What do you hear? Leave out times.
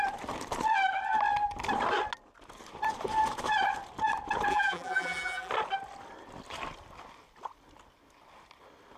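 Mountain bike disc brakes squealing in a run of short, repeated honking squeals, mixed with the rattle and knock of the bike over the rough trail and the scrape of snowy branches.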